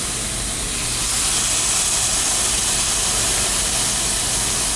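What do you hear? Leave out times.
Marinated chicken breasts sizzling on the hot grate of a Hamilton Beach electric indoor searing grill, a steady hiss.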